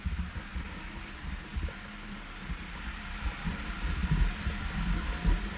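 Removu R1 handheld gimbal's motors humming steadily as they work to hold the camera level during walking, with irregular low thumps from the footsteps. City street traffic noise sits underneath.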